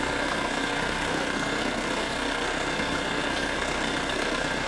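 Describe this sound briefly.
Yanmar YT359 tractor's diesel engine idling steadily.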